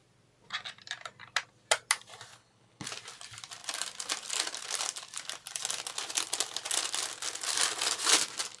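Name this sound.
detector beep, bubble wrap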